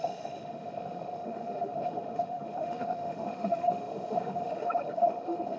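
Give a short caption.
Scuba divers' exhaled regulator bubbles gurgling and rushing continuously underwater, with a crackling wash, picked up through the camera's waterproof housing. A faint high whine comes and goes.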